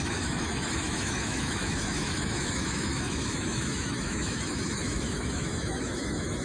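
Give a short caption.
Muddy river in flood rushing past in a torrent: a steady loud rush of churning water.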